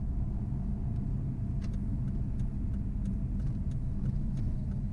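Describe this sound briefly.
Road and engine noise heard inside a moving car's cabin, a steady low rumble as it drives off the motorway and along the service-area slip road.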